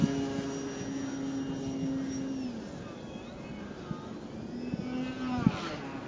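Electric motor and propeller of a Durafly Tundra RC plane flying overhead: a steady buzzing tone that fades out about three seconds in and comes back briefly near the end.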